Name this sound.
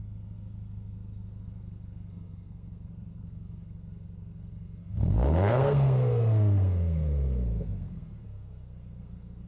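car exhaust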